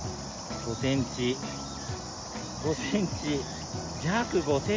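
Steady, high-pitched chorus of insects. Brief voice-like sounds sliding up and down in pitch come over it about a second in, around three seconds, and again near the end.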